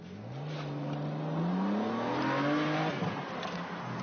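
BMW Z4 sDrive35i's 3.0-litre twin-turbo straight-six accelerating, its note rising steadily for nearly three seconds, then falling back to a lower, steady pitch about three seconds in.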